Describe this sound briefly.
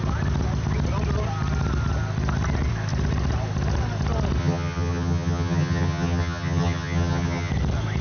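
Onlookers talking indistinctly over a steady low rumble.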